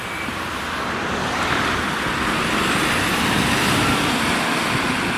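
Mercedes-Benz Sprinter fire-brigade command van driving past: engine and tyre noise grows to a peak about three and a half seconds in as it passes, then starts to fade as it pulls away. No siren is sounding.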